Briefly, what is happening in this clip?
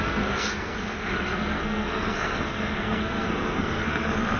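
Inside a moving Ikarus city bus: the diesel engine and drivetrain running steadily under way, with road noise.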